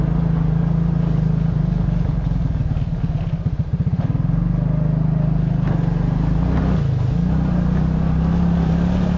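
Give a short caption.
Suzuki King Quad 300 quad bike's single-cylinder four-stroke engine running steadily under way. Its pitch dips briefly several times and comes back up as the throttle is eased and reopened.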